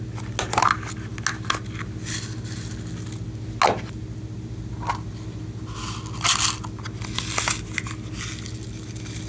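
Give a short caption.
Small plastic topping containers being handled with sharp clicks and taps.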